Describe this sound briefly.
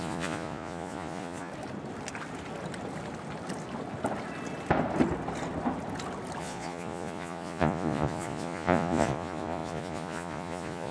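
Distant aerial firework shells bursting.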